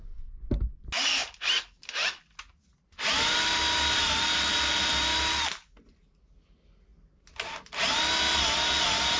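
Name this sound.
cordless drill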